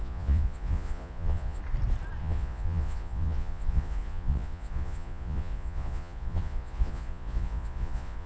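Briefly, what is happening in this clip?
Busy shopping-centre concourse ambience: many footsteps knocking on a hard floor and a murmur of voices over a steady low rumble.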